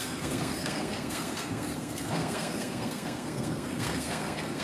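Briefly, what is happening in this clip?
Hexagonal wire mesh (gabion basket) weaving machine running, with a loud, continuous metallic clatter and rattle.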